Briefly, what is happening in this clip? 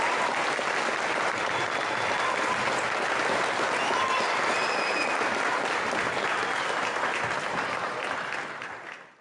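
Large audience applauding steadily.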